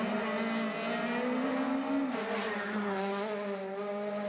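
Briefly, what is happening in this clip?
Peugeot 208 rally car's engine revving hard under acceleration, its pitch climbing through each gear and falling sharply on lifts and downshifts, over several separate passes.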